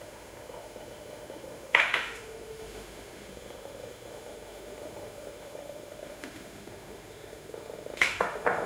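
Hexbug Nano vibrating toy bug buzzing steadily as it skitters across a hardwood floor. A sharp clatter comes about one and a half seconds in, and a quick run of clicks and knocks comes near the end.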